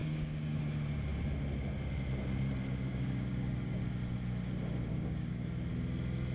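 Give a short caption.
Yamaha MT-09 motorcycle engine heard from on the bike while riding, running steadily.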